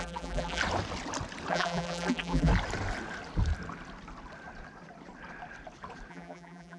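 Kayak paddle strokes: the blades dipping and splashing water, with dripping and a few sharp knocks, dying down about halfway through as the kayak glides.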